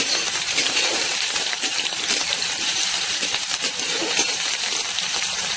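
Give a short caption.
Sliced onions and chillies sizzling in hot oil in an aluminium kadai.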